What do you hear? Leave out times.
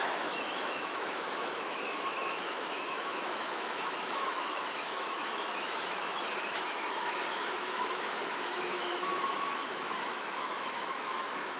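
Freight train's tank cars and hoppers rolling past, a steady rumble of steel wheels on rail with thin, high-pitched wheel squeal that comes and goes.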